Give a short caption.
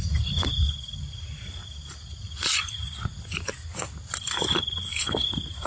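A macaque biting and chewing raw cucumber, with scattered sharp crunches and clicks.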